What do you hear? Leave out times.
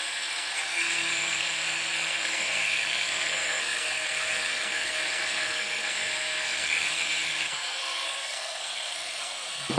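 Electric angle grinder running steadily as it cuts into a wooden chair part, the motor whining under load.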